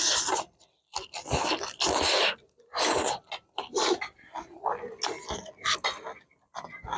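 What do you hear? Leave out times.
People slurping spicy instant noodles and chewing: a series of loud, hissing slurps separated by short pauses.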